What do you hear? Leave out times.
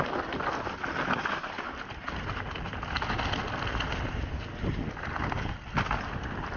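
Mountain bike descending a rocky dirt singletrack: tyres rolling and crunching over stones and dry leaves, the bike rattling, with steady wind buffeting the microphone and a few sharp knocks from the bike over bumps.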